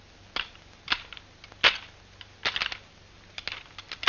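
Sharp metallic clicks of a rifle being handled and loaded, a magazine seated into the magazine well: a few single clicks, then quick clusters of clicks, the loudest near the end.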